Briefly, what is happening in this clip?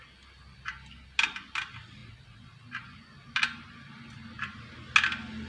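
Light metallic clicks and clinks at uneven intervals as a mini folding multitool's pliers grip and turn the nut on a portable gas stove's pot-support arm, with a low steady hum underneath.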